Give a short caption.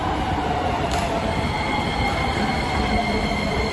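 Chiba New Town Railway 9200-series electric train coming into an underground station through the tunnel: a steady low rumble with a tone that slowly falls in pitch as it slows.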